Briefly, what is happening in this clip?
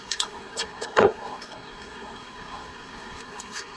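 Hand-handling noise of velvet fabric being folded over a cardboard piece: scattered short rustles and taps.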